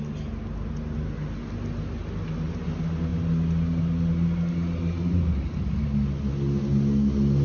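An engine running with a low, steady hum that grows gradually louder, its pitch shifting slightly a couple of times, then cutting off suddenly near the end.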